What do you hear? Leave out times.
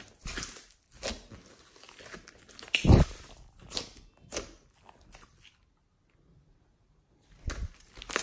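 Hands squeezing, pulling and pressing a large lump of thick glossy slime, with irregular wet squelches and sticky pops and tears.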